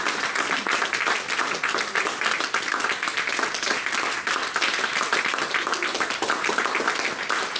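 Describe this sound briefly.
Audience applauding: many hands clapping at an even, sustained level.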